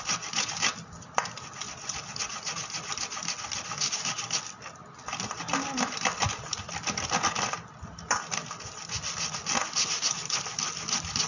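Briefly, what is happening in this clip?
Fibrous palmyra palm fruit rubbed back and forth over a stainless-steel hand grater, scraping the pulp from the fibres: a fast rasping scrape broken by three short pauses.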